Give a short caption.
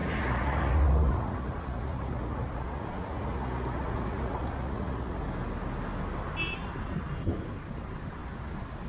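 Steady road noise of a car being driven.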